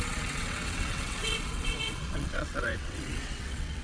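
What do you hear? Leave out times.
Maruti Suzuki A-Star on the move, its engine and road noise a steady low rumble inside the cabin.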